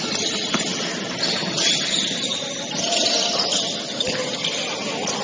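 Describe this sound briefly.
Basketball game noise: scattered short, sharp squeaks and taps from play on the court over a steady din.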